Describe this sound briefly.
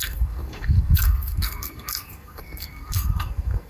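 Close-up chewing and biting of a boiled fertilized duck egg (balut), with many sharp clicks and crackles as eggshell is picked and peeled by hand.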